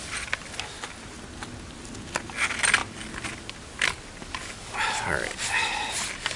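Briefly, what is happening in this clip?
Steel snare cable being handled and pulled through its lock: a few short zipping rasps.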